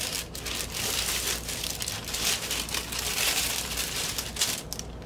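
Clear plastic record sleeve and shrink-wrapped album jacket crinkling and rustling as a vinyl LP in its sleeve is slid back into the jacket, a dense crackle that eases off near the end.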